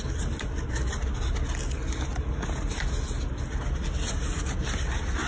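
Small cardboard cream carton handled and opened by hands in plastic gloves: faint rubbing and scraping with a few small clicks, the last and loudest near the end, over a low steady hum.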